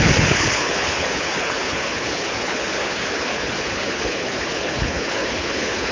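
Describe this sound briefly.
Small sea surf breaking and washing up a flat sandy shore, a steady hiss of foam.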